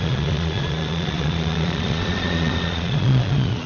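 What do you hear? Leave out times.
Mercedes-Benz OF-1519 BlueTec 5 bus's front-mounted diesel engine heard from inside the cabin, pulling and easing off with its pitch stepping up and down as the driver works the throttle and gears, with a high whine that rises and falls along with it.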